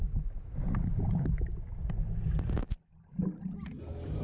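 Underwater water noise around a submerged action camera: a muffled low rumble with scattered bubble pops and clicks. About three seconds in the camera breaks the surface and the sound opens up into open-air water noise.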